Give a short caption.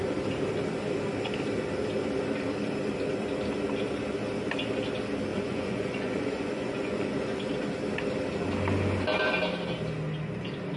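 Gas wok burner running steadily under a wok of heating oil.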